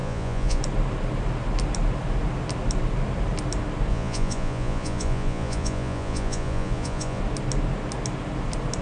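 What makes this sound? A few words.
clicks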